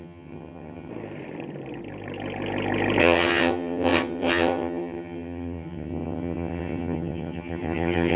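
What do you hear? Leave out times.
Supercharged 6.2-litre Hemi V8 of a 2018 Dodge Challenger SRT Hellcat Widebody with a mid-muffler delete, through its exhaust.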